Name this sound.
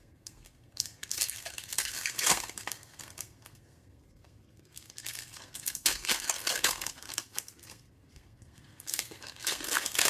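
card pack wrapper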